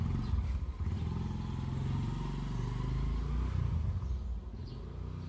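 Small Honda motorcycle engine running as the bike rides off, a steady low rumble that gets a little quieter near the end.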